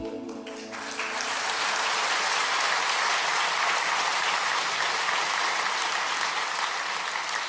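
Concert audience applauding, starting about a second in as the choir's last held chord dies away, then slowly fading.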